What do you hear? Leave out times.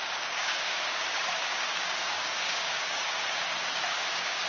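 Steady rain falling, an even constant hiss with a few slightly louder drop ticks now and then.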